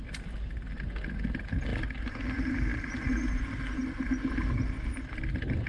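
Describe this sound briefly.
Mountain bike riding along a dirt singletrack: a steady low rumble of wind on the microphone and tyres rolling on dirt, with scattered clicks and rattles from the bike over bumps.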